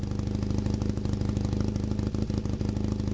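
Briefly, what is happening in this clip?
Honda CB400D Super Hawk III parallel-twin engine running on near-straight exhaust pipes with the silencers off: a steady idle.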